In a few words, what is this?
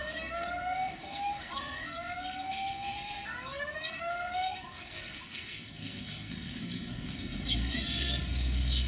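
siren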